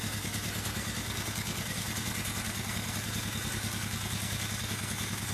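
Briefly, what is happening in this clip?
Honda CX400 Euro (NC08) V-twin idling steadily through an aftermarket WR'S (Double R's) muffler, a regular beat of exhaust pulses.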